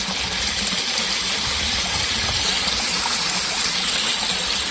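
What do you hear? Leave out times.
Flowing water running steadily with an even rushing sound.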